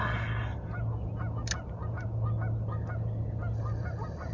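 Geese honking: a rapid run of short, repeated honks, a few a second, after a brief rush of noise at the start.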